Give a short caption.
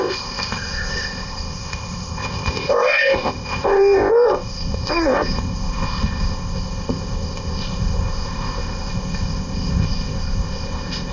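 Kittens mewing.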